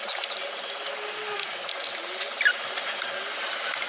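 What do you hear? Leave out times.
Close handling noises of a handmade clock being assembled on a table: an irregular run of small scratches, taps and clicks.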